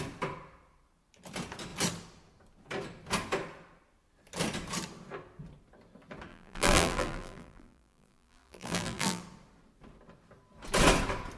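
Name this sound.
door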